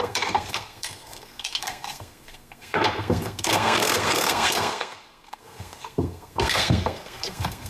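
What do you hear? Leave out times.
A ratchet working the bolts of a jet ski's engine mount loose, in several bursts of rapid clicking with short pauses between.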